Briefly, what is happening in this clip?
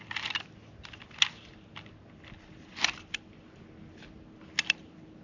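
A Cliq compact camping chair being unfolded by hand: short rustles of its fabric and a string of sharp clicks as the legs and frame snap out, two clicks in quick succession late on.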